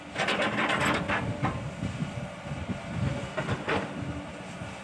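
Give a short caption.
A Sumitomo hydraulic excavator's diesel engine runs while the machine digs.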